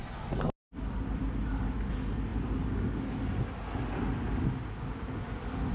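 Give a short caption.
Busy fish-market ambience: a steady low rumble of engines and traffic under a general hubbub.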